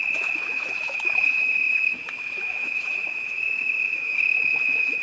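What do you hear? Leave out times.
A wild chorus of calling animals.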